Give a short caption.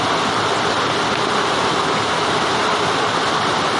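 Steady hiss of light rain.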